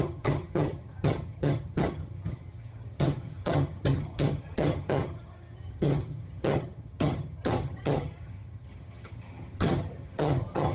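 A knife chopping through fish on a cutting board: about twenty sharp strikes in runs of two or three a second, with a short pause about eight and a half seconds in.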